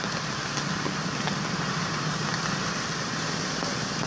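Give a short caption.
Steady rain falling.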